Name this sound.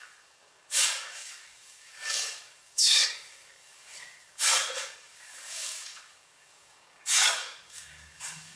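breathing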